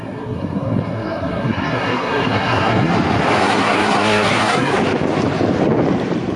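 A heavy truck passing close by on an asphalt road: its engine hum and tyre noise grow louder, peak about four to five seconds in, then fade away.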